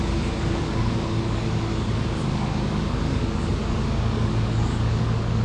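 Honeybees buzzing around an open hive: a steady low hum.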